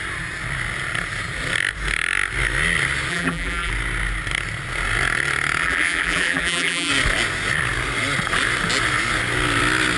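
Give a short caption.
Dirt bike engines revving up and down as the bikes are ridden through snow, the pitch repeatedly climbing and falling.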